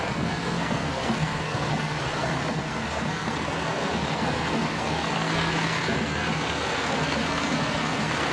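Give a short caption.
Fire engine's diesel engine running steadily at low speed as the pumper rolls slowly past close by, a constant low hum with no change in loudness.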